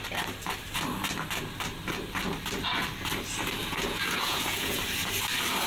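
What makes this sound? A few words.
stirring spoon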